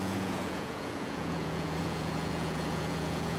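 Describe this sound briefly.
Large truck engine running steadily under way.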